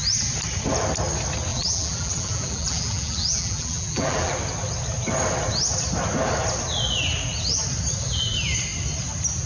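Repeated short, high rising bird chirps, about one or two a second, with a few lower falling calls, over a steady high insect drone and a low background rumble.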